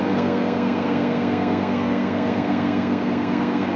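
Steady low mechanical hum of a running machine, with several low tones held steady and a soft noise over them.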